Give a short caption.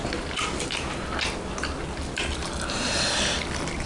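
Eating sounds: chewing, and fingers mashing chicken chaap into biryani rice on a plate, with scattered small clicks and squishes.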